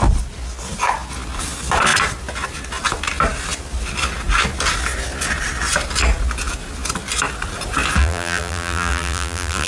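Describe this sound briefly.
Close-up handling of a crocodile-embossed wallet and a small paper notebook.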